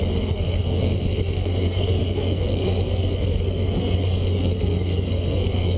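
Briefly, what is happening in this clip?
Cessna 152's four-cylinder Lycoming engine and propeller droning steadily, heard inside the cockpit on the approach to landing. The engine note shifts slightly a couple of times as power is adjusted.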